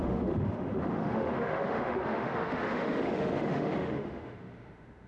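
Roller coaster train rumbling along its wooden track, loud for about four seconds, then fading away.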